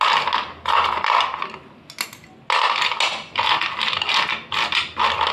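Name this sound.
slate pencils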